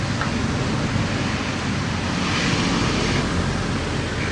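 Steady outdoor background noise with a rushing, hiss-like quality that swells for about a second midway.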